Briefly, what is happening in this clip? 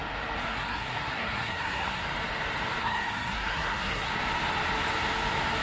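An approaching EP2K electric locomotive hauling a passenger train: a rumble with a steady whine on top, slowly growing louder as it nears.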